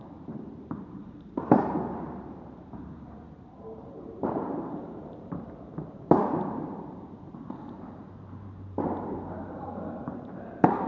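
Tennis rally: a ball struck back and forth with rackets, five sharp hits about two seconds apart, louder and quieter hits alternating. Each hit echoes through the large indoor tennis hall.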